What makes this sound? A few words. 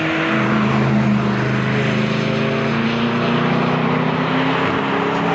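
race car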